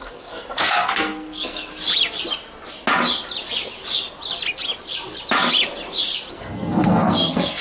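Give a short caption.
A toy tractor's small motor running with a dense, steady buzz.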